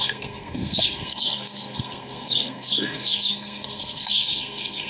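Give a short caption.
Small birds chirping in quick repeated calls, with a few faint knocks and a low steady hum underneath.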